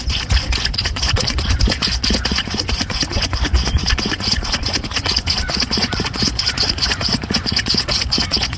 Soundscapes > Nature
Charlie the sheep morning ambience 03/17/2023
Charlie the sheep morning ambienceCharlie the sheep morning ambience
field-recordings, countryside, country, sheep, farmland, homested, farm, morning-ambience